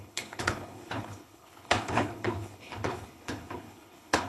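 A dozen or so light, irregular clinks and knocks of cookware at the stove, around a pot of chicken soup that has just been uncovered.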